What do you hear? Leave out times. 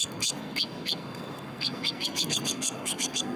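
Small finches chirping in quick runs of short, sharp high notes.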